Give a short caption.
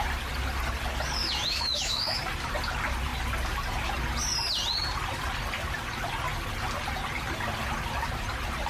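Shallow stream trickling steadily over its bed. Above it, a bird gives quick, falling high calls.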